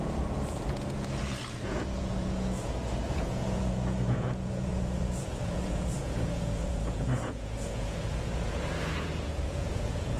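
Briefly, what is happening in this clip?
Bus engine and tyre noise heard from inside the cabin of a moving bus on a rain-wet road, the engine note stepping up and down in pitch as it drives, with a few sharp knocks and rattles.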